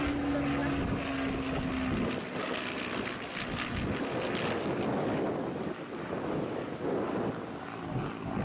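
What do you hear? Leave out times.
Supermarine Spitfire flying by.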